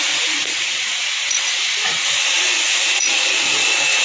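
Metal lathe running, a steady mechanical hiss, with three light metallic clicks.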